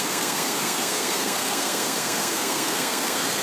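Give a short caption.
Fast-flowing mountain stream rushing and splashing over rocks and down a small cascade: a steady hiss of water with little deep rumble.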